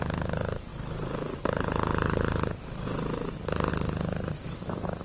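Domestic cat purring, its low buzzing purr swelling and dipping in cycles of about a second with each breath.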